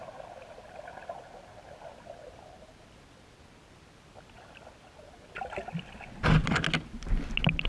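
A faint hum underwater at first. From about six and a half seconds in come loud knocking and rattling against the underwater camera as it is moved.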